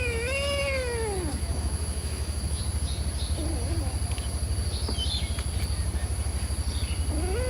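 A kitten meowing twice: one drawn-out, wavering meow at the start and a shorter one near the end.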